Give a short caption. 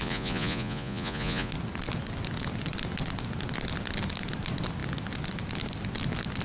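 Wood fire burning: a low, steady rush of flame under frequent sharp crackles from the burning logs, with a few louder pops.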